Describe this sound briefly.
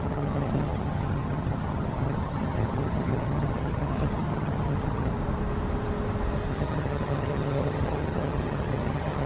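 City street traffic: a steady wash of engine and tyre noise from passing and idling vehicles.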